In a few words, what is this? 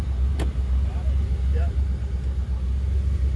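boat engine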